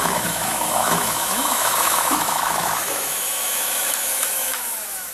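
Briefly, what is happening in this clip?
Electric hand mixer running, its beaters churning a thin batter of condensed milk and eggs in a plastic bowl.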